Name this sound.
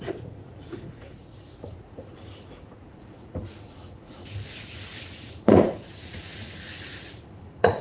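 cloth wiping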